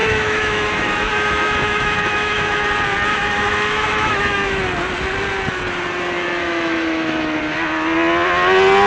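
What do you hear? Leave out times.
Kawasaki ZXR400's inline four-cylinder engine, through a Pipewerx exhaust, at racing revs as heard from on the bike.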